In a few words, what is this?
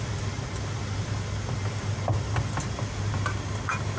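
room hum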